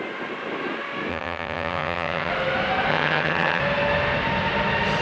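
Jet airliner engines running with a loud rushing noise and a whine that rises slowly in pitch and grows louder: the engines are spooling up.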